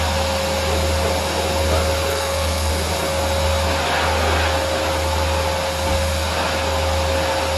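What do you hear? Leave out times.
Canister vacuum cleaner running steadily as its floor nozzle is pushed over a wooden floor: a rushing suction hiss with a constant high motor whine.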